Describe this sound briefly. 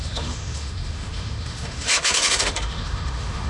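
Scraping and handling of tools and pipe fittings over a steady low rumble.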